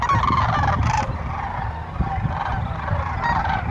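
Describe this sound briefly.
Flocks of large waterbirds calling in flight, a dense, continuous honking chorus.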